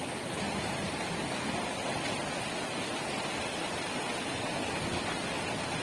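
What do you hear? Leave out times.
Very heavy rain pouring down onto flowing floodwater, a steady rushing hiss.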